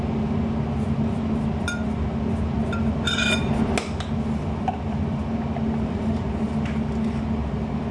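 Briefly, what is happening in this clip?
A glass mixing bowl clinking now and then, a dozen or so light knocks scattered through, each with a short ring, over a steady low hum.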